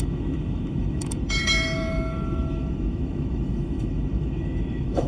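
Steady low roar inside an airliner cabin, engines and airflow, as the jet flies low on approach. About one and a half seconds in, a single cabin chime rings out and fades over a second or so.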